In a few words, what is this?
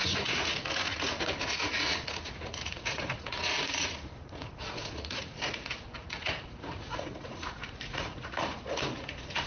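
balloon pump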